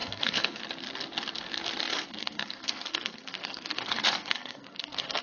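Plastic-and-card toy packaging crinkling and crackling irregularly as it is handled and pulled open by hand.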